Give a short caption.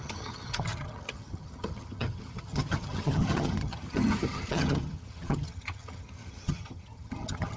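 Irregular clicks, knocks and rustling from a phone being handled while someone gets into a car.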